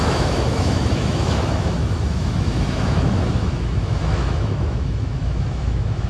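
Delta Boeing 757's twin jet engines at takeoff thrust as it accelerates down the runway: a steady low rumble, with wind buffeting the microphone.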